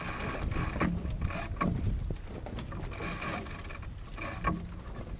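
Sailboat deck gear squealing in high bursts, one at the start and another midway, with a few sharp knocks, over a rush of wind and water.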